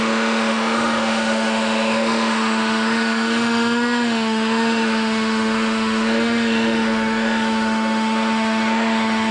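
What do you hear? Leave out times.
V-Bat 3.0 RC tail-sitter VTOL model hovering overhead, its motor and propeller running with a steady, slightly wavering buzz.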